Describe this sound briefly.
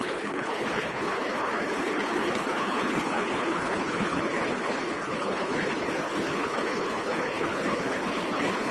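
Whitewater of a river rapid rushing steadily, a constant even roar of broken water around a canoe surfing a standing wave.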